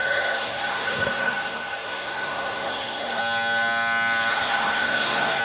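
Electric hair clippers buzzing steadily, one constant pitched hum that starts abruptly at the very beginning.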